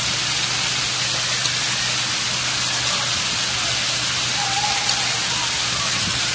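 Water from a man-made stone waterfall falling and splashing onto the rocks below in a steady, even rush.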